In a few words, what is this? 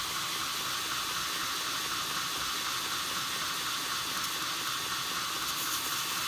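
belt sander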